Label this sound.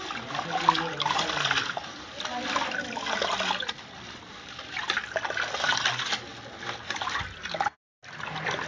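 lentils in water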